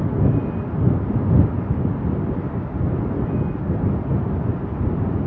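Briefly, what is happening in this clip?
Wind buffeting the microphone: a steady, gusting low rumble with no distinct events.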